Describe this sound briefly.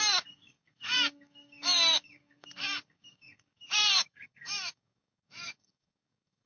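Babblers calling.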